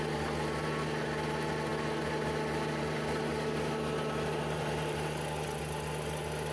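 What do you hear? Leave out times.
Ditch Witch SK752 mini skid steer's diesel engine running steadily under load, driving an Erskine hydraulic stump grinder whose cutter wheel chews into a live oak stump and throws out wood chips.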